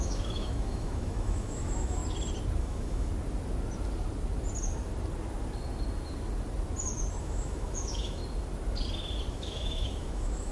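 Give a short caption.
Birds chirping.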